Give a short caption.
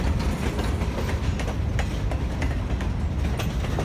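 Ashland Railway diesel locomotive blowing its multi-chime air horn in the long, long, short, long grade-crossing pattern, the last blast held longest, over the low rumble of its engine. After the horn, freight cars roll past with a steady rumble and rhythmic clickety-clack of wheels on rail joints.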